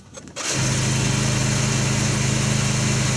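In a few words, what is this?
motor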